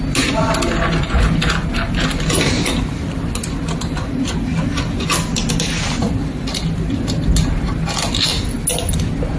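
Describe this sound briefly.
Scattered small clicks and clinks of metal and plastic parts being handled on a laser welder's lamp housing, over a steady low hum.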